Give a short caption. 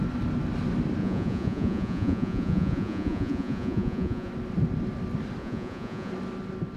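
Low, steady boat engine rumble with wind gusting on the microphone.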